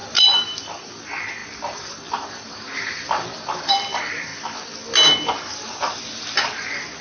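Onion bhaji deep-frying in oil in a metal kadhai, with a steady sizzle. A wire-mesh skimmer turns them over and clinks against the pan several times, ringing briefly; the loudest clink comes about four and a half seconds in.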